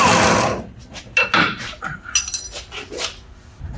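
A loud steady tool noise stops at the start and dies away within the first second, then scattered light metal clinks and knocks of hand tools and parts, a few with a short bright ring.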